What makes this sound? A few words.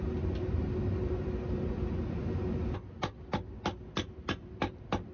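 hammer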